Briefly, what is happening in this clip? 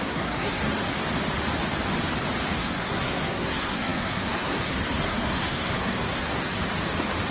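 Waterfall pouring down a sloping rock face into a plunge pool: a loud, steady rush of water.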